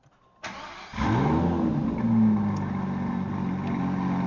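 Aston Martin DB11 AMR's 5.2-litre twin-turbo V12 being started with the push button: a brief starter whir, then the engine catches about a second in with a rev flare that rises and falls, and settles into a steady idle.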